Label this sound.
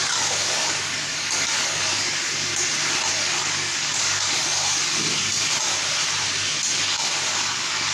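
frying pan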